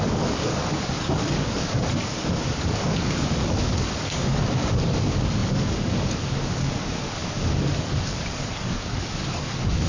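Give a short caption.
Steady rain fading in.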